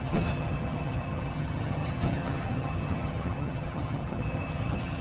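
Railroad turntable bridge turning with a car aboard: a steady mechanical rumble with a thin, steady high whine over it, and two short clunks, about half a second and two seconds in.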